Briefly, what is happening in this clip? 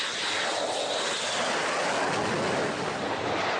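Military jet aircraft flying low, a loud, steady jet engine noise.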